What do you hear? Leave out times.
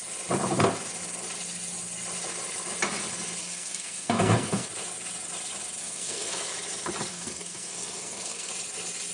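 Steady hum and hiss of a kitchen, with about eight scattered knocks and clinks of cookware at the gas stove.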